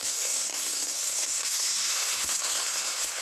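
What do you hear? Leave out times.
Minced pork, garlic and onion sizzling in oil in a non-stick wok, a steady frying hiss, stirred with a wooden spatula that gives occasional scrapes and taps against the pan.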